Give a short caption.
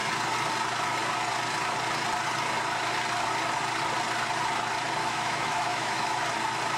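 Electric food processor switched on and running steadily at full speed, grinding a thick fish paste with curry paste, egg and flour. A loud, even motor whine.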